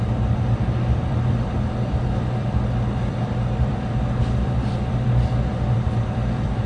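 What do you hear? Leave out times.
A steady low hum.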